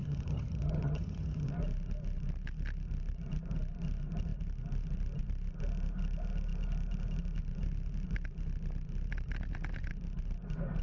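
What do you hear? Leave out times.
Wind rushing over the microphone of a camera on a moving bicycle: a steady low rumble, with a few light clicks and rattles now and then.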